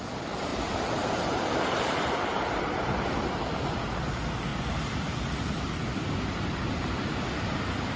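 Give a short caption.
Ocean surf breaking against large rocks and washing up over a pebble beach.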